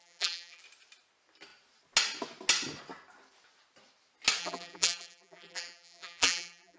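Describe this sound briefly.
Ratchet wrench working the main bearing cap bolts on a Ford Duratec 2.3 four-cylinder block during teardown: light ratchet ticking.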